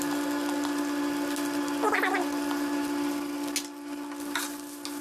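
A steady low-pitched hum, with a short wavering chirp about two seconds in and a few faint light clicks near the end.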